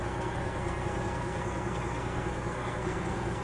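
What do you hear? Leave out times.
Detroit Diesel 12.7-litre engine of a Freightliner Classic XL semi truck idling steadily.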